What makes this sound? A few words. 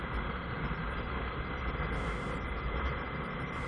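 motorcycle wind noise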